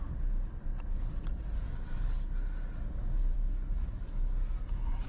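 Maruti Suzuki Jimny heard from inside the cabin while driving over loose rocks: a steady low rumble of the engine and tyres on stones, with a single sharp click about half a second in.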